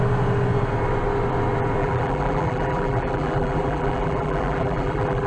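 Kubota M7060 tractor's four-cylinder diesel engine running steadily at working speed while spreading fertiliser, heard from inside the cab, with a constant hum and a few steady whining tones.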